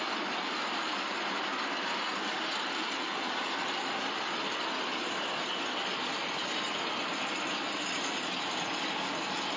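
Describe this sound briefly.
Half-barrel carts on small wheels being pulled along a tarmac road, their wheels making a loud, steady rolling rattle.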